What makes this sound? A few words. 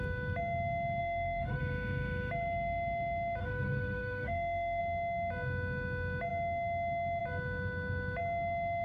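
crossing alarm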